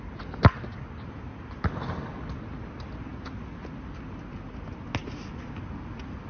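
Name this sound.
football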